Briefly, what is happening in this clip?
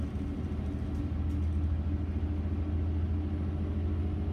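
Scania OmniCity single-deck bus heard from inside the passenger saloon on the move: a steady diesel engine drone and road rumble, the engine note drifting gently up and down with speed.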